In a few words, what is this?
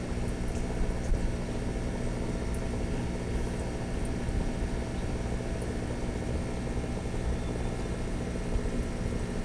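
aquarium pump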